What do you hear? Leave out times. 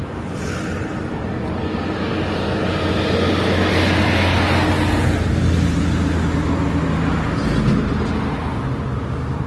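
Highway traffic passing close by: trucks and cars go by one after another, their engine drone and tyre noise swelling and fading with each pass, several times.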